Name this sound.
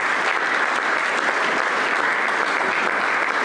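applause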